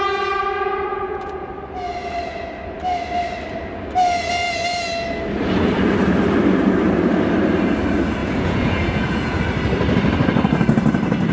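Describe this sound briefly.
A 2ES6 'Sinara' electric locomotive sounds its horn: one long blast.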